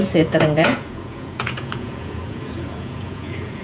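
A woman's voice for about the first second, then a few light clicks about one and a half seconds in, over a faint steady background.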